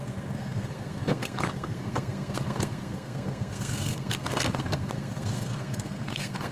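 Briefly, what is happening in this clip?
Light clicks and taps of alcohol markers being handled, picked up, set down and capped, scattered irregularly with a brief scratch of marker on paper, over a steady low hum.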